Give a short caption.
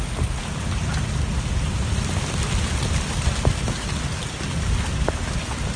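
Rain falling on standing water: a steady patter with many separate drops plinking on the surface.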